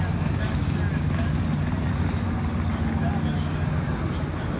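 A steady low engine drone that cuts off sharply about four and a half seconds in, with faint voices under it.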